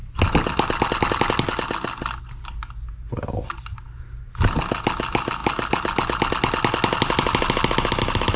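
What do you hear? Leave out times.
Miniature single-cylinder M17B model gas engine being hand-started.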